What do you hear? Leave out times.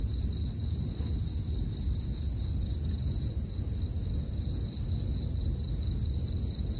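Steady high-pitched chorus of insects, continuous and unchanging, over a low background rumble.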